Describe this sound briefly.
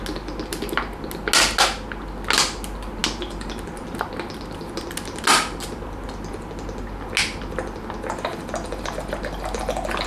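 A thin 550 ml plastic water bottle crackling and popping now and then as it is drained upended in one long swig.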